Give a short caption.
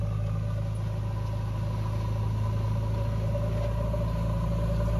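Diesel engine of a JCB backhoe loader running close by, a steady low note that shifts suddenly in level and pitch a few times.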